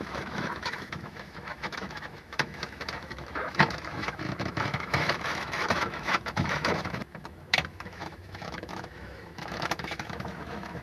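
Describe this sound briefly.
Plastic refrigerator interior parts, a drawer and the vent cover, being handled and fitted by hand: irregular clicks, knocks and rattles, with short quieter pauses.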